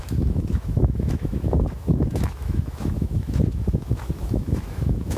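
Wind buffeting the microphone in a low, uneven rumble, with footsteps on a gravel trail.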